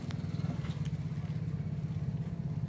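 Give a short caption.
A small engine running steadily, a low rapid drone, with a few light clicks over it.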